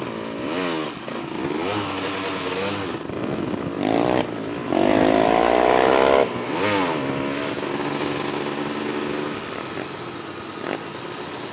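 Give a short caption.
Four-wheeler (ATV) engine running hard, its pitch climbing and dropping repeatedly as the throttle is worked.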